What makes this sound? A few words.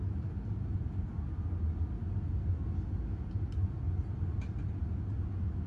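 airliner cabin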